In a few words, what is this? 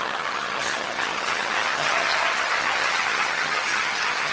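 audience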